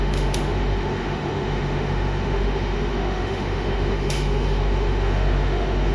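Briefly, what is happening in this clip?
A steady low hum from an induction cooktop's cooling fan.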